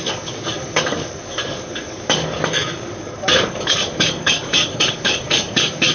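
Metal spatula striking and scraping the inside of a wok while stir-frying. A few scattered clanks at first, then a quick even rhythm of about four clanks a second from about three and a half seconds in.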